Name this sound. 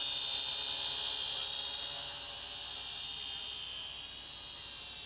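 quadcopter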